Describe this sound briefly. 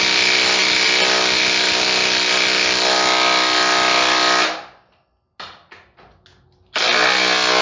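DeWalt Atomic compact 1/2-inch cordless impact wrench hammering steadily as it drives a 10-inch lag bolt into a wooden beam.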